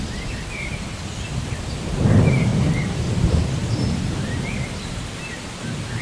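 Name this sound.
thunder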